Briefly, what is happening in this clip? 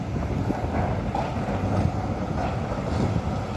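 Wind buffeting the microphone over the low rumble of an articulated tram rolling by on street track, rising gently as it comes closer.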